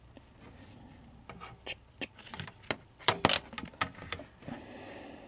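Small irregular clicks and taps of metal multimeter probe tips being set on the pins of solenoid drive transistors on a pinball circuit board, as the leads are reversed for an in-circuit diode check. The clicks come thickest in the middle, and a faint hiss follows near the end.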